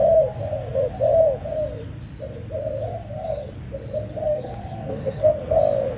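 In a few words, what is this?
dove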